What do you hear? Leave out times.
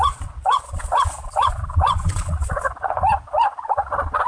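White-breasted waterhen (dahuk) calling.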